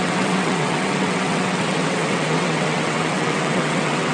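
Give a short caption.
Wood pellet production line machinery running: a steady, loud mechanical drone with a constant low hum, from the motor-driven belt conveyor and the plant's machines.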